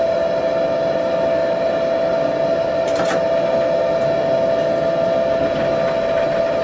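Tatra T6 tram running at about 40 km/h, heard from the driver's cab: a steady whine over the rumble of wheels on rails, with a brief hiss about three seconds in.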